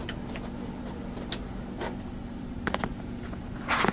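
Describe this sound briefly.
Printer running while it prints, with a steady low mechanical hum and scattered clicks and paper rustles.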